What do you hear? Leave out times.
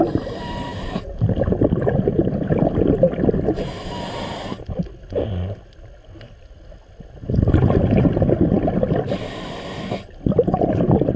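Scuba diver breathing through a regulator underwater: a short hissing inhale.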